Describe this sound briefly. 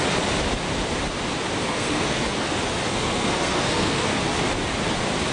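Steady rush of water from the Hukou Waterfall on the Yellow River, pouring down between its ice-covered cliffs.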